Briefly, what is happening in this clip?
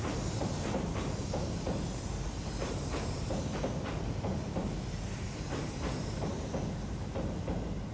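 Tobu 6050 series electric train passing close by across a bridge: a steady rumble of wheels on rail, with groups of sharp clicks as the bogies run over rail joints and patches of high hiss.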